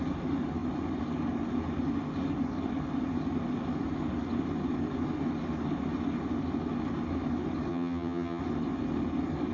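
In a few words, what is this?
gas forge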